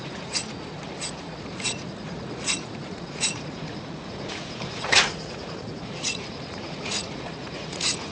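Swish of a fishing rod being cast, a little past five seconds in, over a series of light sharp clicks about one every 0.7 seconds.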